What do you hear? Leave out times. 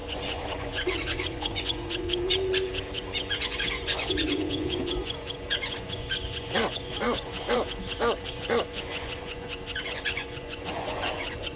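Wild birds calling at a bushveld waterhole.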